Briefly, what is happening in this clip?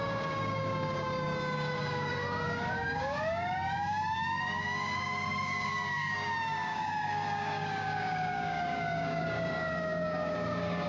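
Fire engine sirens wailing.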